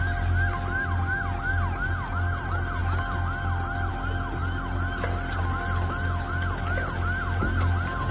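Emergency vehicle siren sweeping up and down in fast cycles, about three a second, over a low steady hum; the sweeping stops near the end.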